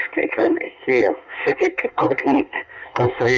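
A voice speaking with no beat under it, sounding thin and narrow like a voice through a radio or telephone: a spoken sample within the album's hardcore tracks.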